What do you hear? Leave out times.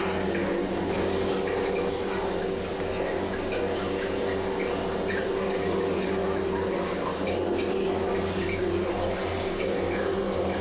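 Water running with a steady mechanical hum and scattered small clicks.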